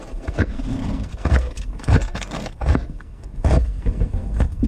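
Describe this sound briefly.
Chef's knife chopping a red onion on a wooden cutting board.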